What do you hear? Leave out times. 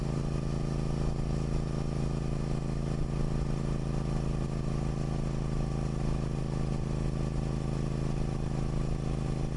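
Triumph Speed Twin's parallel-twin engine and exhaust running at a steady cruising speed. The note holds one even pitch without revving or gear changes.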